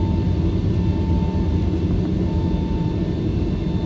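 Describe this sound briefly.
Cabin noise of a Boeing 757-300 taxiing: a steady low rumble from the engines at taxi power.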